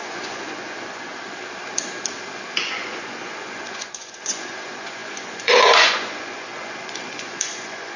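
Small metal engine parts clicking and clinking as they are handled and fitted together, with a few light ticks and one louder, longer clatter about five and a half seconds in.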